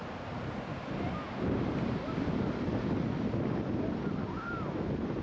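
Small waves breaking and washing up the beach, with wind buffeting the microphone in a steady rumble.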